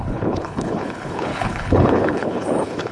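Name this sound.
drill command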